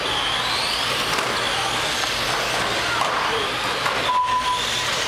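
Several radio-controlled GT3 touring cars racing on an indoor carpet track, their motors whining up and down in pitch as they are throttled through the corners, over a dense steady hiss. Two short steady beeps sound, one about two-thirds of the way in and one near the end.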